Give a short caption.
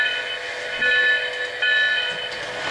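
O gauge model train's onboard sound unit ringing its locomotive bell in short repeated strokes over the hum of the running train.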